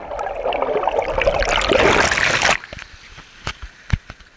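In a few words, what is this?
water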